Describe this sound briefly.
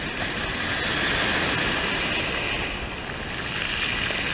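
Small sea waves breaking on a pebble beach and washing back over the stones.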